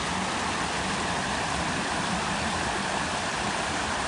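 Shallow creek water rushing steadily over rocks in a small riffle.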